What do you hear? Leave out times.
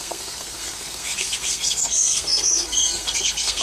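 Golden-chevroned tanager singing.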